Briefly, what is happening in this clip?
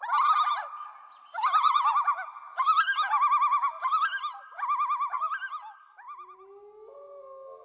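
Common loon calling: one long wail.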